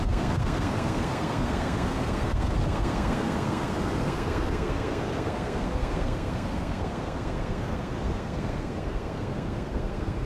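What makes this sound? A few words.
rapids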